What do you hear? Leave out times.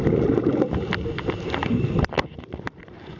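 A scuba diver breathing through a regulator underwater.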